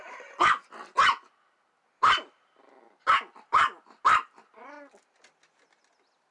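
Small dog barking: seven sharp barks over about five seconds, then a short wavering cry.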